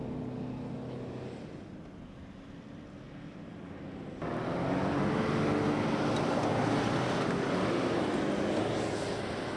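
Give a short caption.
SUV engines revving hard as each vehicle climbs a sand dune, in turn a Mitsubishi Pajero Sport, a Toyota Fortuner and a Ford Endeavour, with tyres churning sand.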